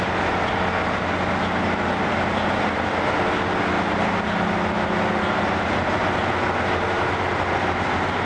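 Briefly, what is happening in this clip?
1967 Doxford four-cylinder opposed-piston marine diesel engine (eight pistons, turbocharged) running steadily at constant speed: a loud, even engine-room drone with a low hum and a busy mechanical clatter over it.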